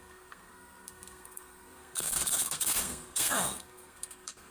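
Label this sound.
impact wrench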